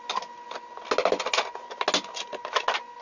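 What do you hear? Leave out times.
Wooden beehive frame parts knocking and rubbing as they are fitted into an assembly jig.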